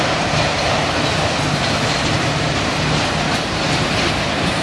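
Empty autorack freight cars rolling past on the rails: a steady rumble of steel wheels on track with some clickety-clack.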